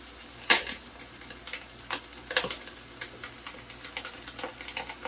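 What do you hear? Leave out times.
Duck fat and chopped onion sizzling in a hot stockpot, with irregular crackles and leafy rustling as handfuls of curly kale are pushed in by hand.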